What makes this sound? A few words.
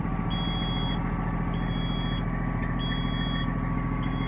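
diesel engine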